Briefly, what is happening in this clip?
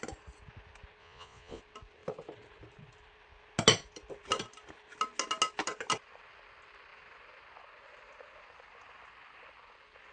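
A knife taps through strawberries onto a wooden cutting board.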